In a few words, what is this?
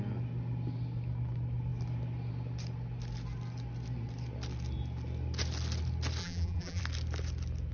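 plastic bag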